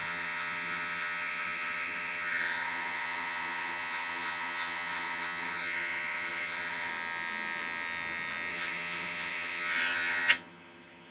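Cordless hair clipper buzzing steadily as it cuts short hair at the nape, its blade lever closed to zero. It switches off with a click about ten and a half seconds in.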